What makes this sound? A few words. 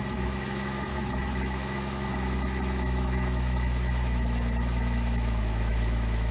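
car engine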